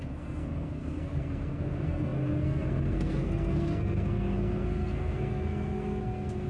bus ride through the city from a passenger’s point of view.